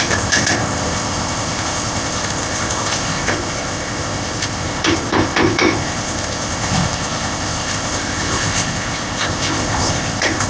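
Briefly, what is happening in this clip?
Thick taro-and-mutton curry masala sizzling as it fries in a pot, stirred with a plastic spoon that knocks against the pot now and then.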